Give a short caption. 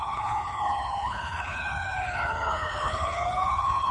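Several police escort sirens wailing together.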